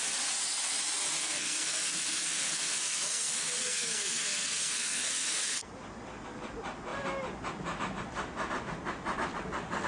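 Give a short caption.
A steam locomotive gives off a loud, steady hiss of escaping steam.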